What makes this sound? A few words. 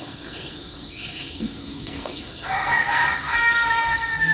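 rooster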